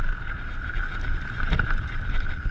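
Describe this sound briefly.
Mountain bike riding fast over a rough dirt and rock trail: continuous rattling and jolting of the bike and tyres on the ground with a steady high buzz, and many sharp knocks over stones.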